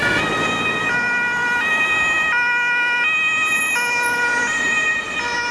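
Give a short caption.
Several German two-tone Martinshorn sirens on fire-service vehicles sounding together, each switching steadily between a high and a low tone, out of step with one another.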